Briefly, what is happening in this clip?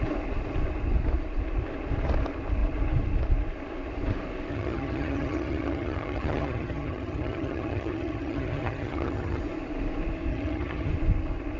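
Mountain bike rolling along a dirt trail, with tyre and drivetrain noise, a steady hum and scattered clicks and rattles. Wind rumbles in gusts on the microphone.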